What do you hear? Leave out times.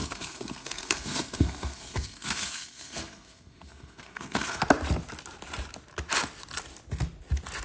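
Trading card box and pack wrapping being torn open and handled, crinkling and tearing in irregular crackles and rustles.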